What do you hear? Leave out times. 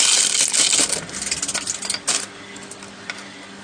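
Baking paper crinkling and rustling as a set slab of Christmas crack (chocolate over caramel and Ritz crackers) is handled and broken up by hand. Sharp cracks and clicks come as the hardened chocolate snaps into pieces.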